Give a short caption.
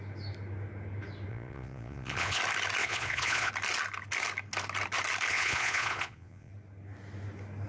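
Plastic toy fruit and vegetable pieces clattering and rattling in a plastic basket as hands rummage through them.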